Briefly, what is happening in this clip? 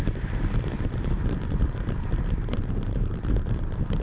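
Wind buffeting an action camera's microphone while riding, a steady low rumble.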